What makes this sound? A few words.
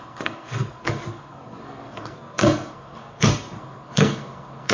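slime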